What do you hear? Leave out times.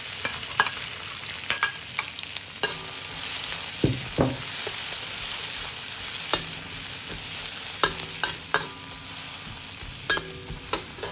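Sliced ginger and minced aromatics sizzling in hot oil in a wok, with a metal wok spatula scraping and clicking against the pan as they are stirred.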